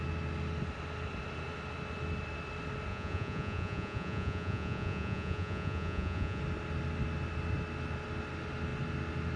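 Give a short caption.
Asphalt paver's diesel engine running steadily, with a steady high whine over its low hum while the hydraulic screed is drawn in.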